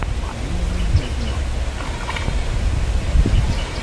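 Outdoor ambience with a steady low rumble, a short voice about half a second in, and a few brief high bird chirps.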